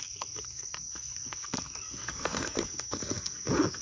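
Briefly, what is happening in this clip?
Steady high-pitched chirring of crickets or other insects.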